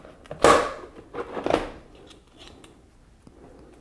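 Dry craft materials handled on a wooden tabletop: one sharp crackle about half a second in, then a couple of softer rustles.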